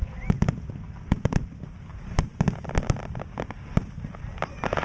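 Aerial fireworks shells bursting in quick, irregular succession, about three sharp bangs a second over a continuous low rumble.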